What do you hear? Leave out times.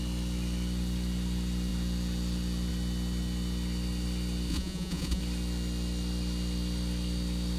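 Steady low electrical hum with a stack of even overtones that holds throughout, swelling slightly in loudness now and then.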